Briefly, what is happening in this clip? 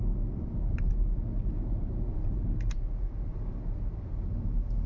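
Steady low road and engine rumble of a car cruising at highway speed, heard from inside the cabin. A few brief clicks break through.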